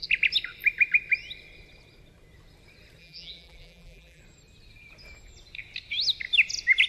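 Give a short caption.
Songbirds singing.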